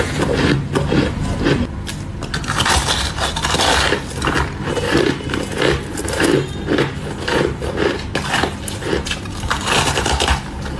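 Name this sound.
ice eating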